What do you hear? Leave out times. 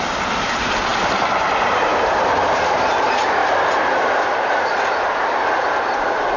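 Long container freight train passing close by on the main line.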